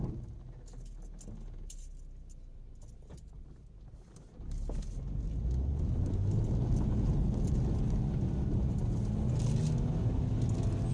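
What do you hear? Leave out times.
Subaru XV Crosstrek's flat-four engine and tyres on a dirt road, heard from inside the cabin.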